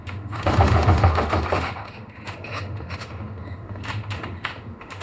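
Gaming keyboard keys and mouse clacking in quick, irregular taps, with a denser stretch of noise about a second in.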